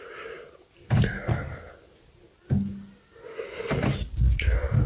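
A man breathing heavily and sniffing while eating Carolina Reaper chillies, with a few sudden knocks and thumps as he handles the peppers.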